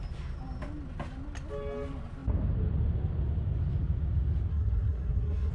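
A few light clinks of a spoon against a ceramic bowl and plastic tub as noodle soup is served. Then, about two and a half seconds in, a sudden switch to a steady low rumble.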